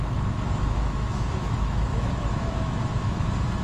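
Steady low engine rumble with a faint constant whine above it, running evenly throughout.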